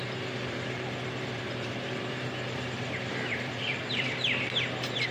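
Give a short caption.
Steady low mechanical hum under a haze of background noise.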